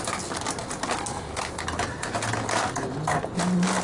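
Plastic snack bag crackling and crinkling as hands pull it open, a quick run of sharp clicks with a few louder crackles near the end.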